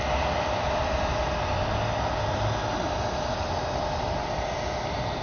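Engine noise from a departing aircraft: a steady rushing sound that slowly fades as the aircraft moves away.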